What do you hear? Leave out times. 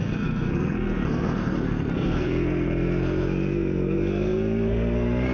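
A 1952 BSA Bantam's small single-cylinder two-stroke engine pulling the motorcycle along the road, with wind on the microphone.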